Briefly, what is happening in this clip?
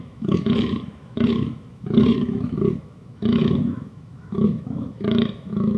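Fallow deer buck giving its rutting groan.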